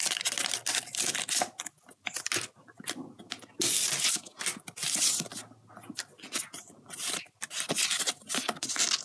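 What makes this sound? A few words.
sticker packet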